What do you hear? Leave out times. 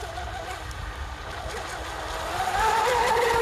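Surge Crusher RC speedboat's stock 2000kv brushless motor whining at speed on a 5-6S lipo, with the hiss of its spray.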